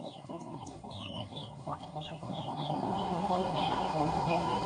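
Homemade blower-fed burner, a half-inch burner in a 4-inch chamber driven by a 5-volt blower, running with a steady rushing flame noise that grows louder from about two seconds in as the blower is turned up. Repeated short high chirps from fowl sound over it.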